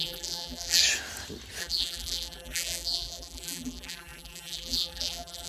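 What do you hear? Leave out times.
Water dripping and a wet loofah being rubbed down a horse's lower leg, sponging water on to cool the leg after riding, with small birds chirping now and then.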